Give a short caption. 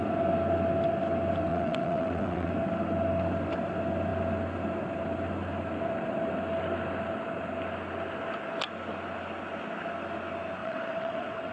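Twin-hulled waterbus fast ferry passing under power.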